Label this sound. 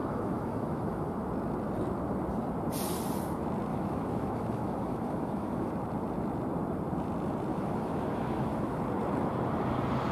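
jet airliner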